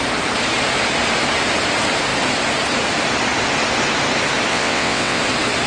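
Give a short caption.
Heavy rain pouring down, a steady loud hiss with no breaks.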